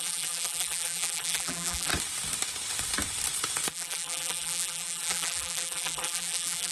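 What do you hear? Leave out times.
Sliced meat and chopped garlic sizzling steadily in hot oil in a nonstick frying pan.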